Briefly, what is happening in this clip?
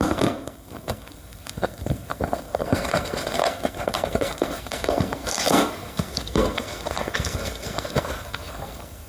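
Scissors cutting through the tape and cardboard of a shipping box, with irregular snips, rustling and crinkling of the packaging and a few sharper knocks as the box is handled.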